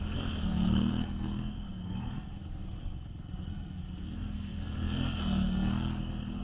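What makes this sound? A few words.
ATV engine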